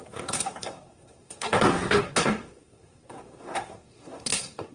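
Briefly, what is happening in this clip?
Ratchet wrench clicking in quick runs as the 10 mm bolts holding the plastic recoil starter housing of a Kawasaki mower engine are undone, with bolts and housing clattering; a louder clatter comes late on as the housing is handled.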